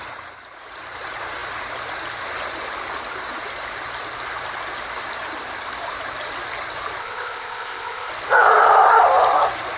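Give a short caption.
Shallow river running steadily, its rippling water giving an even rushing hiss.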